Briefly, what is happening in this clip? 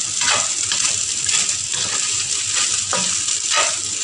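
Rice stir-frying in a stainless steel wok: a steady sizzle with irregular scrapes and clicks of a plastic spatula against the pan.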